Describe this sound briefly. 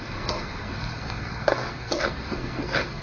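Metal spatula scraping and knocking against an aluminium karahi as sliced onions and green chillies are stirred, frying in a little oil with a light sizzle.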